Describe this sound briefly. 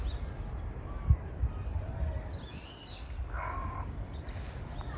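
Japanese tit (Parus minor) giving short high calls scattered through the tree canopy.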